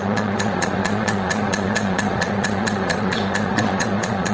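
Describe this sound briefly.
Metal lathe running and turning aluminium, the tool taking an interrupted cut.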